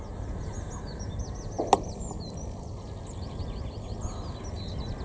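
Small birds singing in quick, high chirps over a low, steady rumble, with a single sharp click about one and a half seconds in.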